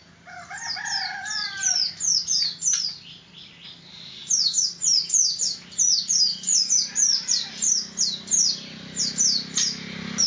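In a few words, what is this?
white-eye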